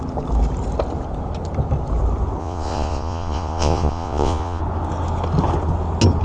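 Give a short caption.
A fish being landed with a landing net beside a small aluminium boat: splashing and scattered clicks.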